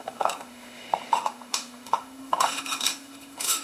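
Scattered light clicks and clinks of hard plastic removable veneers being handled and fitted over the teeth, over a faint steady hum.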